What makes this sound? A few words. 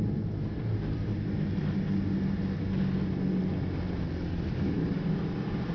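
snowmobile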